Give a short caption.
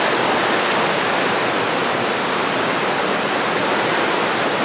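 Steady rushing water, a continuous even hiss that holds the same level throughout.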